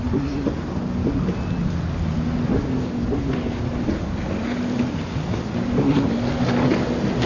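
A high-performance offshore powerboat's engines running hard through rough surf, their pitch rising and falling again and again as the hull crosses the waves. Wind buffets the microphone under it.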